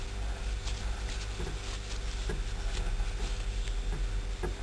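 Metal crochet hook working yarn through short (single crochet) stitches: faint, irregular small clicks and rustles over a steady low hum.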